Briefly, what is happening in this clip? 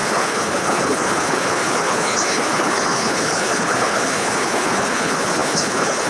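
Steady, unbroken rushing of water pouring over a river dam.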